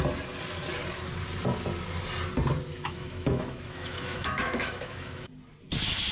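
Tap water running into a stainless steel sink while a bicycle cassette is rinsed and handled, with a few sharp knocks of metal against the sink. Near the end the sound drops out briefly and a steady hiss follows.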